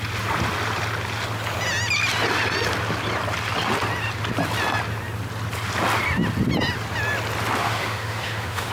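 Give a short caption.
A flock of water birds calling over and over in short, high calls, over a steady background hiss, with a few brief low bumps.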